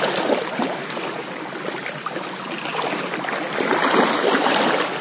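Sea water washing and lapping around shoreline rocks, a steady rushing that swells briefly about three and a half seconds in.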